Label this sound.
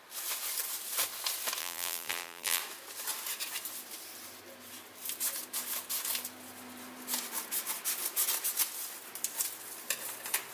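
plastic bag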